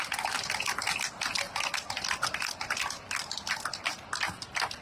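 Audience applauding: many hands clapping in a dense, irregular patter.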